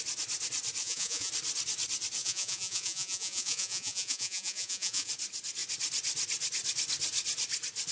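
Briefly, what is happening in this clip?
Hand-drill spindle spun fast between the palms, its tip grinding into a goldenrod gall hearth.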